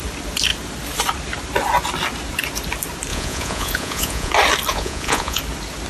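A person chewing a mouthful of food close to the microphone: soft, scattered wet mouth clicks and smacks, with two louder smacks about four and five seconds in.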